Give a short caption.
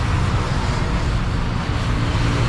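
Steady road traffic noise from motor vehicles: a continuous low rumble of engines and tyres.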